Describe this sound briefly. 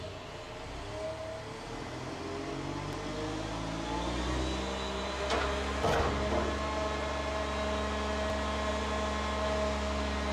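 Diesel engine of a Mack/McNeilus Pacific front-loader garbage truck running steadily.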